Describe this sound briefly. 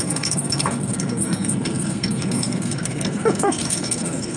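Hay rustling with scattered sharp clicks and clinks as a small animal tumbles in it.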